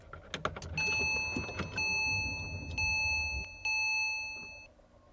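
Ignition switched on in a Porsche 997 Carrera 4S: a few clicks, then the instrument cluster's warning chime sounds four times about a second apart, over a low hum that cuts off about three and a half seconds in.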